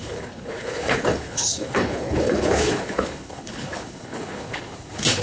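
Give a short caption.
Wheeled suitcase being rolled across a tiled floor, with footsteps and a few knocks and clicks from the case and its handle.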